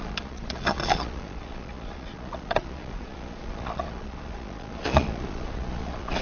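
A handful of separate light clicks and knocks spread over several seconds, over a faint low hum.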